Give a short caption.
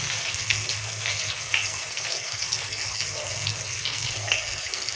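Eggplant-and-egg omelette frying in hot oil in a pan: a steady sizzle with a few small pops now and then.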